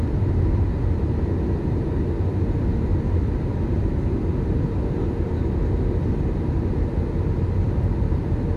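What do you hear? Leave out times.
Airbus A321 cabin noise at a window seat over the wing on final approach: the steady low rumble of the engines and rushing airflow, even in level throughout.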